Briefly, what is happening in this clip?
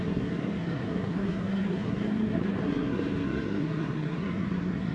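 Side-by-side UTV engine running under load at crawling speed, its pitch rising and falling repeatedly with the throttle.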